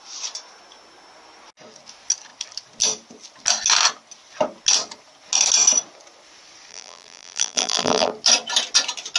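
Steel and friction clutch plates of an automatic transmission's 3-4/reverse clutch drum clinking and scraping against the drum and each other as the clutch pack is taken apart by hand, in irregular bursts of metallic clinks and rattles with short pauses between.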